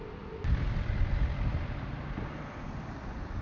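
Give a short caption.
Bus engines in street traffic.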